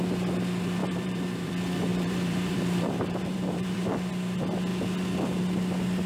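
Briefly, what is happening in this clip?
Motorboat engine towing a wakeboarder.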